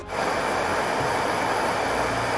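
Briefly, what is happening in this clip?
Gas torch flame running with a steady rushing noise as it heats gold to a glow.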